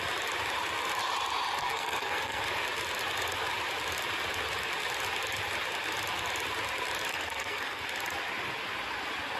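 H0-scale model passenger coaches rolling past on Roco Line track, a steady rolling rattle with rapid fine clicks from the wheels over rail joints and turnouts, with a brief louder sound about one and a half seconds in. The clicking thins out about eight seconds in as the train moves away.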